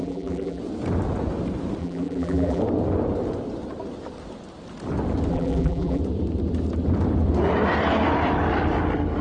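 Deep rolling rumble in swells, like thunder, with a rushing hiss. It jumps in level about four and a half seconds in and builds to its loudest about seven and a half seconds in.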